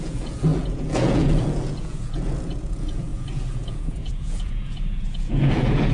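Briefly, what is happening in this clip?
A car's indicator relay ticking at an even pace inside the cabin over low road rumble.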